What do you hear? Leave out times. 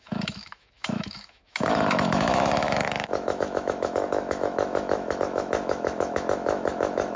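Small gasoline chainsaw started with two short pulls.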